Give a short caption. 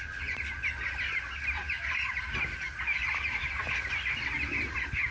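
A flock of 17-day-old broiler chicks cheeping continuously, with many short high calls overlapping. A steady high-pitched hum runs underneath.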